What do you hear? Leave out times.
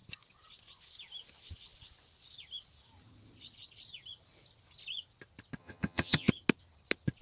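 Small birds chirping in short high notes throughout.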